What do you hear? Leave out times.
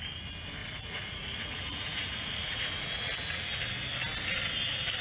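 JJRC H11WH quadcopter's motors and propellers whining in flight as it descends to land, the high whine wavering in pitch with throttle changes and growing steadily louder as it comes closer.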